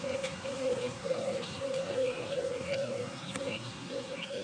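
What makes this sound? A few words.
dove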